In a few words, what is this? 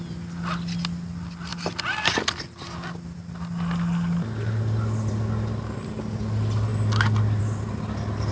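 RC car motor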